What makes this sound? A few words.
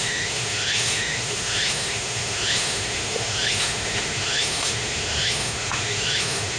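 insects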